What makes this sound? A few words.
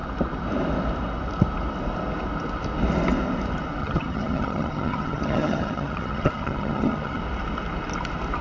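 diver bubbles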